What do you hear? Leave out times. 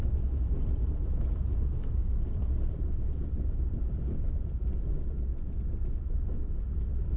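A vehicle driving at road speed: a steady low rumble of engine and road noise.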